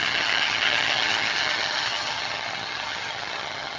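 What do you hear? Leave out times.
Norfolk Southern diesel locomotives and freight cars rolling past.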